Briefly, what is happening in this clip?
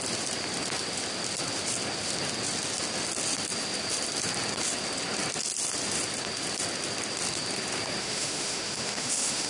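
Wood fire burning in a small folding fire stand, crackling with scattered sharp pops and snaps over a soft steady hiss.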